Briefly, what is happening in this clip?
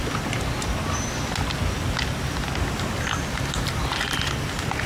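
Hands rolling a fresh spring roll in rice paper on a wooden board.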